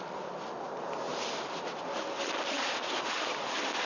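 Rustling of a winter jacket and backpack straps as the pack is slipped off a shoulder, with some shuffling in snow and brush, getting louder in the second half.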